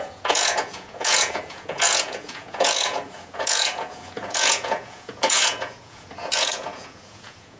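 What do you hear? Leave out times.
Hand socket ratchet wrench clicking as it drives in a bolt.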